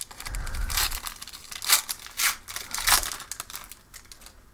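Wrapper of an Upper Deck hockey card pack torn open and crinkled in the hands: a series of crackling rips, the longest about half a second in, then several sharp tears a little apart.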